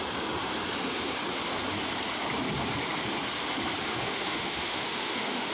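Water pouring over a fish-ladder weir and churning in the pool below: a steady, loud rush.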